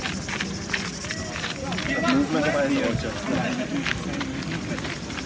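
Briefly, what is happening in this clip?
Footsteps crunching steadily on a gravel-and-sand surface.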